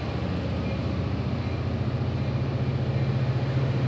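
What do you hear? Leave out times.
Diesel-hauled train running past, its engine droning low under the rumble and clatter of wheels on the rails.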